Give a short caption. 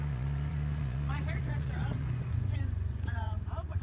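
A vehicle's engine running steadily at low speed.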